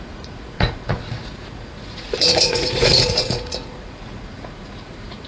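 Two sharp knocks about half a second in, then a burst of clinking and clattering as cut onion chunks are tipped from a glass bowl into a stainless steel mixing bowl, the steel bowl ringing briefly.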